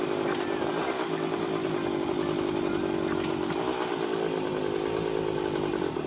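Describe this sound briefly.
A 1971 Yamaha HT1 90's small two-stroke single-cylinder engine running as the bike is ridden.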